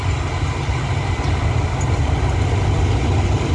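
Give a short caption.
Alsthom diesel-electric locomotive hauling a long freight train approaches and passes.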